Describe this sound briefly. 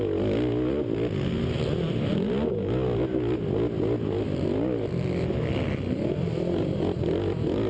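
Honda race quad's engine heard from the rider's helmet, revving hard under race throttle, its pitch constantly rising and falling as the rider accelerates, shifts and backs off through the corners.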